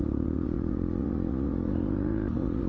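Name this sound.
motorcycle engine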